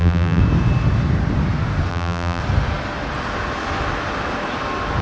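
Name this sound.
wind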